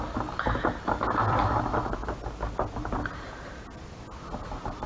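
An old paintbrush tapping paint onto a rock in quick, light, irregular dabs, stippling the edges. The tapping thins out after about three seconds.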